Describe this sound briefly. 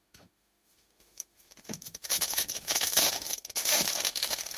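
Foil wrapper of a 2019-20 O-Pee-Chee Platinum hockey-card pack being torn open and crinkled by gloved hands.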